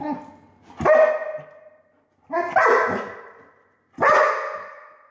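A dog barking at a laser pointer dot: four barks about a second and a half apart, the first one quieter.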